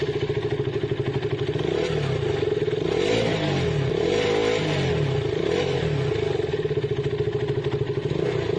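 Motorcycle engine running with a fast, even pulse, revved up and down around the middle, then cut off suddenly near the end.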